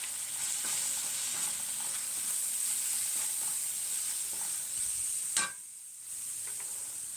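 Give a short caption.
Chopped onions, green chillies and bay leaves sizzling in hot olive oil in a karahi, with ground cumin and coriander just added, while a wooden slotted spatula stirs and scrapes against the pan.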